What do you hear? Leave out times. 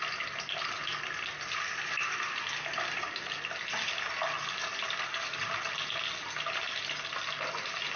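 Hot oil with turmeric sizzling steadily around whole peeled boiled eggs frying in a nonstick kadai, with scattered small crackles.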